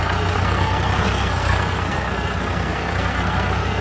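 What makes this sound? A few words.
tractor engine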